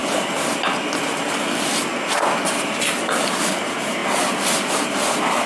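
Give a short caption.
Wooden rolling pin rolling out pizza dough on a floured countertop: a faint, steady rubbing, with a few light knocks.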